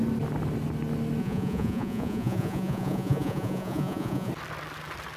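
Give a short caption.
Twin Yamaha 250 outboard motors running at speed: a steady engine drone over the rush of the boat's wake.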